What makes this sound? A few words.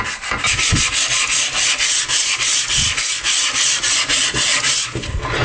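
hand sanding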